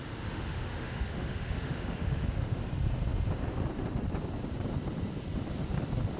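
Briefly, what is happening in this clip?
Honda ADV 150 scooter's single-cylinder engine running as it rides through traffic, with wind buffeting the microphone.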